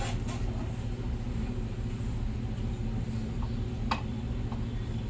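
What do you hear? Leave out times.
Room tone.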